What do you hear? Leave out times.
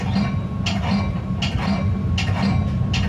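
Commuter train's running rumble heard inside the cab car.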